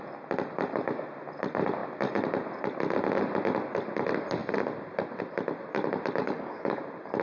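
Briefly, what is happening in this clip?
Distant aerial fireworks display.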